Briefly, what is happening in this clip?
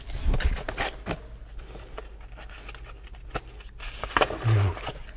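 Cardboard shipping box and its packing handled by hand, the flaps rustling and scraping with light clicks and knocks.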